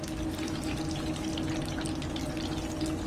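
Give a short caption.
Potato wedges deep-frying in two wire baskets in a commercial deep fryer: the oil bubbles and crackles steadily.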